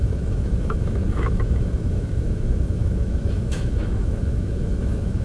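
Steady low rumble of background room noise, with a few faint clicks.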